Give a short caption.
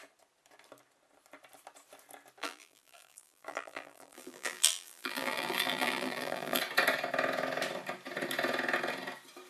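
Hand file scraping over the machete's handle in long runs of strokes.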